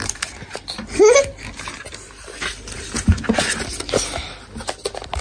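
Paper and cardboard packaging rustling and crinkling with light clicks as a watch band is drawn out of its card holder. A short voiced exclamation comes about a second in.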